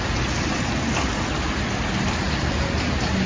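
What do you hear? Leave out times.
Steady hiss of light rain with scattered drips.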